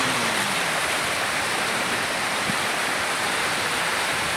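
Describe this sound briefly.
Swollen, muddy floodwater rushing steadily down a concrete canal after heavy rain.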